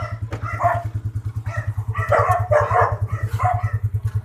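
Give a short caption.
Motorcycle engine of a tricycle running at idle, a steady low putter, while a dog barks over it in repeated short bursts for most of the time.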